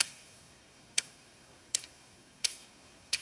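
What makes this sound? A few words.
tool strikes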